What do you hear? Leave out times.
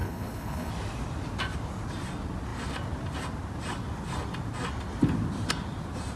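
Scattered small metallic clicks and light rubbing of a screwdriver working a screw and a metal radiator guard being fitted by hand.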